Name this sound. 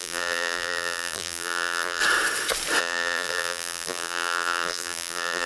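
breathing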